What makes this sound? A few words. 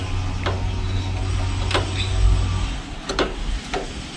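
throttle linkage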